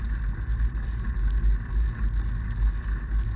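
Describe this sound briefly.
Steady, loud rumble of riding noise from a fat bike rolling over packed snow, with wind on the action camera's microphone.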